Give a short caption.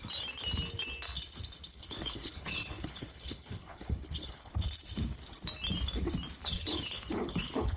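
Maltese puppies playing and scuffling on soft bedding.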